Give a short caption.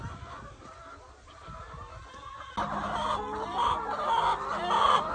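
A flock of brown laying hens clucking and calling together, many overlapping calls.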